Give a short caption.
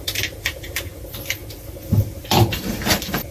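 Cooked lobster shell being cracked and pulled apart by hand.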